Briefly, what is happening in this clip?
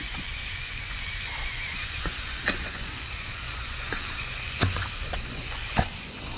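Axial Capra RC rock crawler's electric motor whining faintly, wavering in pitch with the throttle, over a steady low rumble. A few sharp crunches and clicks of gravel and footsteps.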